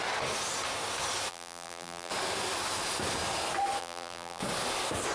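Canister vacuum cleaner running with a loud, steady hiss.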